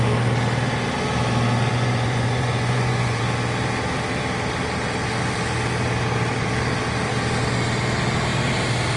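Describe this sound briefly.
John Deere 3039R compact tractor's three-cylinder diesel running steadily while the tractor drives about.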